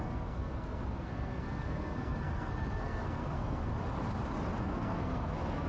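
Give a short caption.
Road traffic running steadily along a city street beside the pavement.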